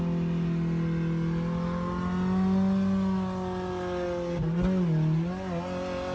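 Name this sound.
truck engine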